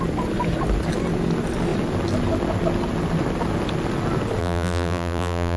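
Steady rain, heard as an even hiss.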